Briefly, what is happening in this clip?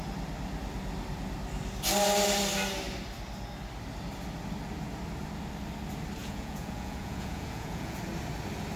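Heavy diesel engines running steadily from the mobile crane and the tractor-trailer moving off beneath the lifted container.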